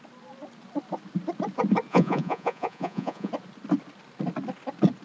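Domestic chickens clucking close up: a quick run of short clucks, loudest about two seconds in and again near the end.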